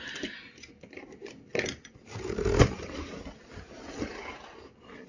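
A cardboard box being handled and opened: its flaps scrape and rustle, with two sharp knocks about two and three seconds in.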